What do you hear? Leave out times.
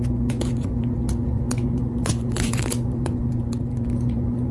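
Small plastic bags of diamond-painting drills being handled: scattered light clicks and crinkling.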